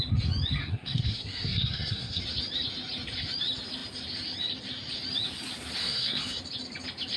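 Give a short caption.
Recorded bird calls played from an MP3 player as a trapping lure.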